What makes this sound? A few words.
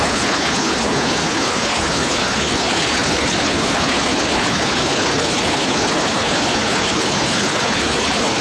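ocean surf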